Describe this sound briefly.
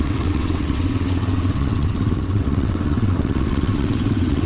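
Enduro motorcycle engine running while riding.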